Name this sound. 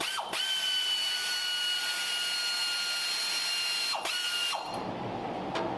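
power tool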